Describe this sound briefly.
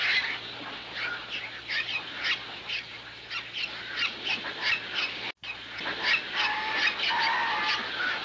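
Greylag geese and ducks calling: many short calls in quick succession.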